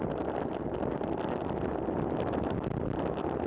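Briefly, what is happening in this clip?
Wind rushing over the microphone and tyre noise from a bicycle descending a paved road at speed, with many small clicks and rattles over the steady noise.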